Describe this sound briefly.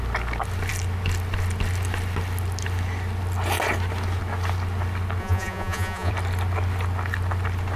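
Close-miked eating sounds: chewing and biting with wet mouth clicks, and fingers squishing rice mixed with dal. The clicks are scattered.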